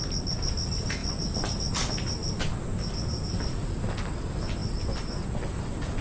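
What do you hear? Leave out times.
Insects trilling.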